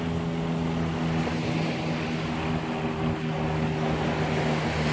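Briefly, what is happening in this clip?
A passing motor's steady drone grows louder and fades away again, over the wash of surf and wind on the microphone.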